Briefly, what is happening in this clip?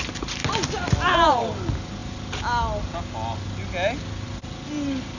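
A basketball dribbled on an asphalt driveway.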